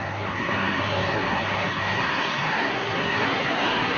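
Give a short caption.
Boeing 737-800's CFM56 jet engines rushing as the airliner rolls out after landing.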